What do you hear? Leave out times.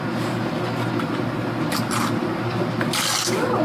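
A few short rustles and clicks from handling the phone and the plastic swing.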